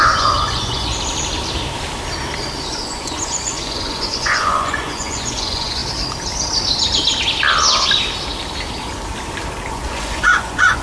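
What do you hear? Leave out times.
Birds calling.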